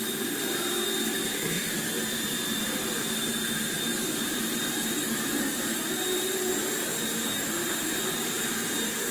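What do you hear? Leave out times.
Align T-Rex 100 micro electric RC helicopter in flight, its motor and rotor making a steady high-pitched whine.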